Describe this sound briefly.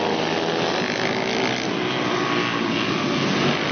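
Several small racing minibike engines (pitbikes and Ohvale minibikes) revving hard and overlapping. Their pitch climbs and drops again and again as the bikes accelerate out of corners and shut off into the next.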